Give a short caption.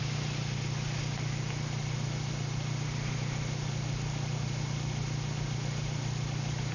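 Homemade pulse motor running fast with a steady low hum.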